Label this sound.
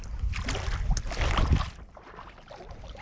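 fish splashing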